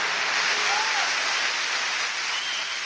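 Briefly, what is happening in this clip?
Large concert audience applauding steadily, with a couple of faint whistles or calls.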